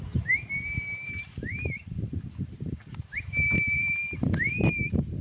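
A person whistling a two-part call twice: a long, steady note that starts with a quick rise, then a short upswept note. Low wind rumble and knocks on the microphone run underneath.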